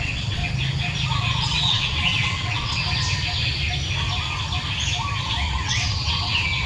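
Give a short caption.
Several birds chirping and calling.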